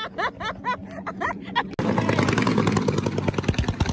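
Firecrackers going off in a rapid, continuous crackle of pops, starting suddenly about two seconds in and growing heavier near the end. Before that comes a run of short chirping glides.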